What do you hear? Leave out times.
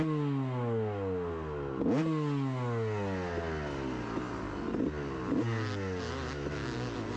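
2006 Honda CR250R's two-stroke single-cylinder engine being ridden hard on a motocross track.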